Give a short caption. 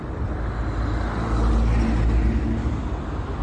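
A car driving, its engine rumbling under steady tyre and road noise, heard inside the cabin.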